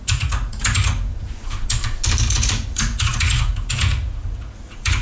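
Typing on a computer keyboard: a fast run of key clicks, with a short pause near the end.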